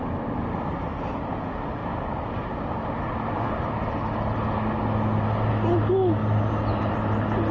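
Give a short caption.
Rattlesnake rattling: a steady, unbroken dry buzz that holds without a break, the snake's defensive warning.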